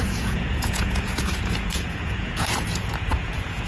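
Magic: The Gathering trading cards being handled and turned over, heard as a few faint, short clicks over near silence, the clearest about two seconds in.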